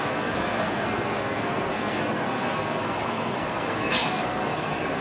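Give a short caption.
Steady engine drone and water noise from a motorboat under way.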